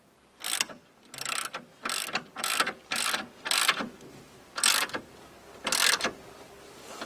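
Hand socket ratchet clicking in about eight short back-swings, roughly one every half-second, with a pause after the sixth, as it runs a nut down a bolt.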